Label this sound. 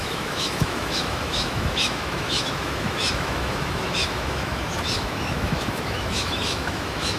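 bird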